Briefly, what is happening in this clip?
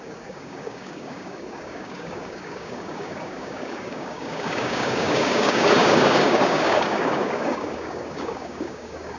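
Sea surf surging in and washing over shore boulders close by. Smaller washes come in the first part.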